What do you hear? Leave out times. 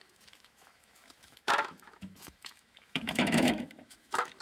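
Stones knocking and clattering against each other as rocks are picked up and dropped on stony ground.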